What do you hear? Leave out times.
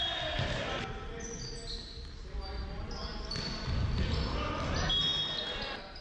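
Indoor volleyball rally in a gym: sharp slaps of the ball off hands and arms, short high sneaker squeaks on the hardwood floor, and players' shouts, all echoing in the large hall.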